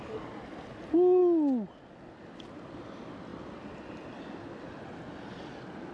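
Steady rush of stream water at the bank. About a second in, a person gives one short, loud wordless vocal exclamation that falls in pitch, the loudest sound here.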